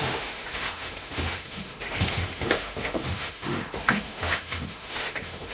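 Gloved hands mixing seasoned kimchi in a stainless steel bowl: irregular rustling and crinkling of plastic gloves and a plastic bag with wet squishing of the vegetables.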